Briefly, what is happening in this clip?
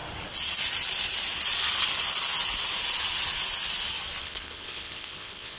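Hot-oil tempering of mustard seeds, dried red chillies and curry leaves poured from a small pan into a pot of yogurt-based curry.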